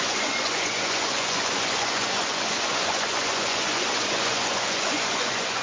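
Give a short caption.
Mountain stream rushing over rocks and a small cascade, a steady noise of running water.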